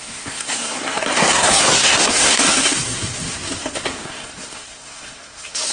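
A mountain bike rolling past on a dirt trail: a crunching rush of tyre noise with scattered clicks. It swells to a peak about two seconds in, then fades away.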